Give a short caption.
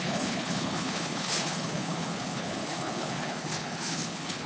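Motorbike engines passing on the road.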